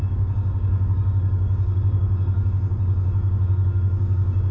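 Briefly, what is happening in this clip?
EMD SD40-3 diesel-electric locomotive running steadily as it pulls up the grade.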